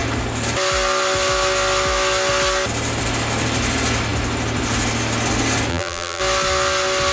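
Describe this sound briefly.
Okada Seiko W280 Speed Mill's motor and bladed rotor running steadily at about 2,280 rpm, a constant low hum.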